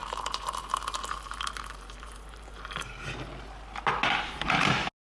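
Boiled water poured from an electric kettle into a mug holding a teabag, a steady splashing fill. About three and a half seconds in come a few louder, sharp knocks, and the sound cuts out briefly near the end.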